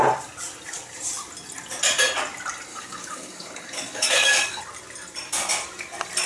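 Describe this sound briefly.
A cat crunching dry kibble from a dish on a raised feeder.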